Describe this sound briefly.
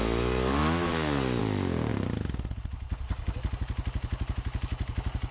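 Bored-up Honda CRF150L single-cylinder four-stroke engine running through a Norifumi Rocket 4 aftermarket exhaust. It idles.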